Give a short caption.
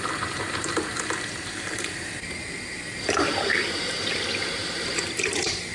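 Water poured from a kettle into a glass tumbler.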